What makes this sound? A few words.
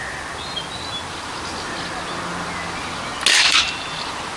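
air rifle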